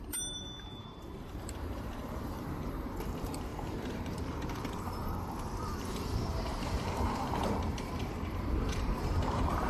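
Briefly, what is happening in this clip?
A bicycle being ridden along city streets: a steady low rumble of rolling and wind runs throughout, with frequent light mechanical clicks from the bike.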